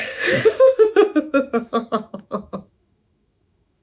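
A woman laughing: a run of quick ha-ha pulses, about six a second, falling in pitch and cutting off about three seconds in.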